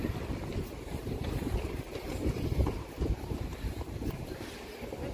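Wind buffeting the microphone, an uneven low rumble that swells and dips in gusts.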